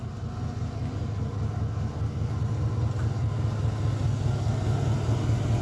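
A car engine running close by: a steady low rumble that grows gradually louder.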